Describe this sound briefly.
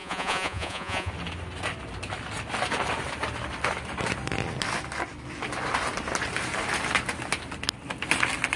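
Stiff gold metallic brocade gele fabric rustling and crinkling as it is wrapped, pleated and tucked around a head, handled close to the microphone.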